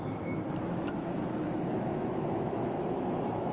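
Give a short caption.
MTR metro train running through the station.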